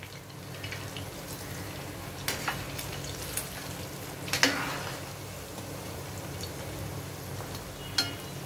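Hot oil sizzling steadily around breadcrumb-coated chicken lollipops deep-frying in a steel pan. Now and then a metal perforated skimmer clicks and knocks against the pan as the pieces are turned, loudest about four and a half seconds in. The lollipops are golden and crisp, nearly done.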